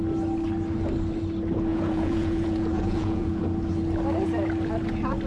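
Boat engine idling: a steady low rumble with a constant hum that does not change.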